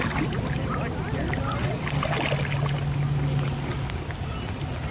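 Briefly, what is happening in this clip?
Water splashing as a hooked trout thrashes at the surface near the bank.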